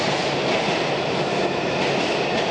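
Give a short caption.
WMATA Metrorail subway train pulling out of an underground station.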